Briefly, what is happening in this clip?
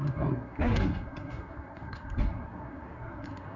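Vinyl reflective tape being peeled and stretched by hand onto glossy plastic bodywork: soft rubbing and handling.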